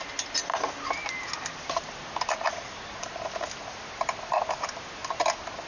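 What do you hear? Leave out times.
Metal camp-stove parts clicking and clinking as they are handled and fitted back together.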